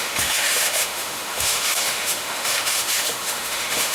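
Stick of butter in its wrapper rubbed around the inside of raw biscuit-dough cups in a metal muffin tin: a series of short brushing, rustling strokes, with a couple of light knocks against the tin.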